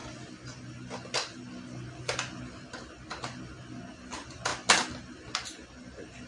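Hard plastic parts of a toy foam-dart minigun blaster clicking and knocking together as a barrel cylinder is fitted onto it: separate sharp clicks about once a second, the loudest about four and a half seconds in. A faint steady low hum runs underneath.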